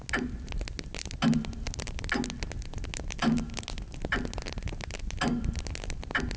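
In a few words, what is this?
clock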